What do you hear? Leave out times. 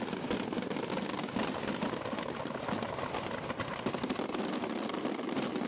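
Aerial firework shells in a finale barrage: a few separate bursts.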